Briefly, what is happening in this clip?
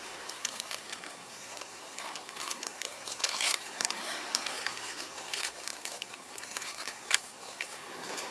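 Dry leaves and twigs crackling and ticking as a large land hermit crab in a snail shell shifts and crawls over them.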